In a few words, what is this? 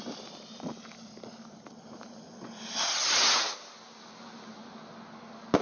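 firework rocket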